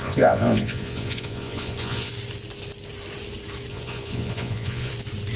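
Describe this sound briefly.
A person's voice making drawn-out 'ah ah' sounds.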